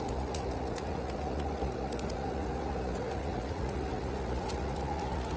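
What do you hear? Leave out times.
Snowstorm wind blowing in a steady, deep rush, with a faint whistle in it for most of the stretch. Scattered sharp crackles and pops of burning firewood sound over it.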